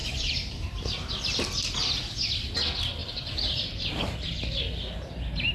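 Small birds chirping continuously, many short high notes overlapping, with a few faint knocks.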